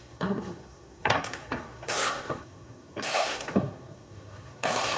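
The rear trailing arm of a BMW E36, hub attached, clanking and scraping against its mounts as it is lifted and fitted into place: about half a dozen short, separate metal-on-metal knocks and scrapes.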